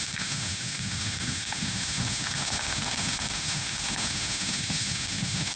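Honey garlic ribs sizzling on a grill over a campfire: a steady hiss broken by a few sharp pops and crackles.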